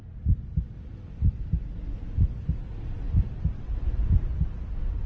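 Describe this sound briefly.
Wind buffeting the microphone.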